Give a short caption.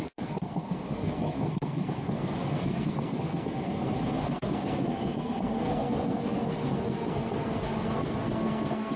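Train running along the rails, wheels clattering over rail joints.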